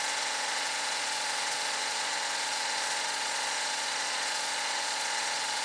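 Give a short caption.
Backhoe-loader tractor engine idling steadily.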